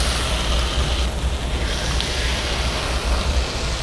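Mojo-marinated chicken breasts sizzling on a hot George Foreman contact grill: a steady hiss that eases slightly after about a second, with one small click about two seconds in.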